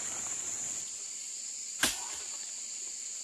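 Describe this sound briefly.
Steady, high-pitched drone of forest insects.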